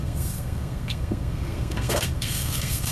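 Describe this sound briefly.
Hand brush sweeping sand off a cast-iron sad iron and its welded steel spring: soft scratchy strokes.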